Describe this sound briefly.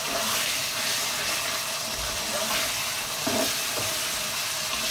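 Chickpeas in masala sizzling as they fry in oil in a nonstick pot, the added water cooked off, while a spatula stirs them, with a few soft knocks of the spatula against the pot.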